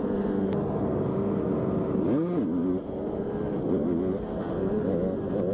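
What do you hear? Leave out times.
Motorcycle engine of an orange dirt bike heard from the rider's seat, running under load through the gears. Its pitch climbs and falls with the throttle and drops sharply a few times at gear changes. Wind rush on the microphone runs under it.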